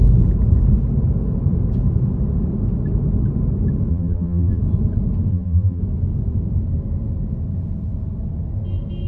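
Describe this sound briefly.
Low road and engine rumble heard from inside a car, fading steadily as the car slows toward a stop.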